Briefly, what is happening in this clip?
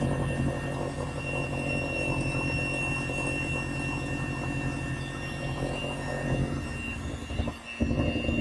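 Electric hand mixer running steadily with its beaters in cake batter in a glass bowl, giving a constant high-pitched motor whine over a steady hum.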